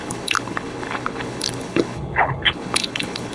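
Close-miked mouth sounds of someone chewing chewy dried sweet potato: irregular wet smacks and clicks several times a second, with a short falling squelch about halfway through.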